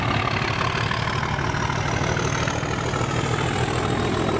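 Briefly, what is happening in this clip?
Citroen C1's 1.0-litre three-cylinder 1KR petrol engine pulling under hard acceleration, heard from inside the cabin, with a thin whine that climbs slowly in pitch as the revs rise.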